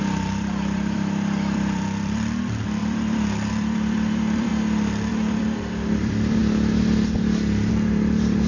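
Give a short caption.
Excavator engine running steadily while it works a rail-sleeper attachment.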